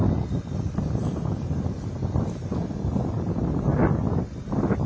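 Wind buffeting an outdoor microphone: a loud, gusty low rumble that surges and drops every second or so.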